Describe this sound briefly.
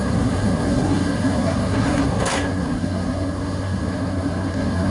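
Caterpillar 320D long-reach excavator's diesel engine running steadily under digging load.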